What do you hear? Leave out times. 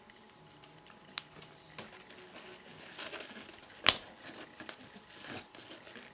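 Nylon paracord rustling and rasping as a millipede-weave paracord bracelet is pulled loose and unravelled by hand.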